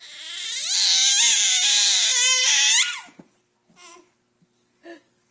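Baby vocalizing: one long, high-pitched squeal of about three seconds with a wavering pitch, followed by a few short, soft sounds.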